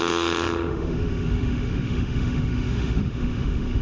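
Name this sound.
dump truck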